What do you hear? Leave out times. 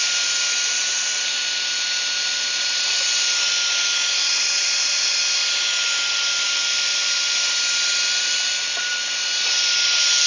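Handheld electric heat gun running: a steady rush of hot air with a faint, even motor whine, shrinking a moulded heat-shrink T-boot onto a wiring harness transition point.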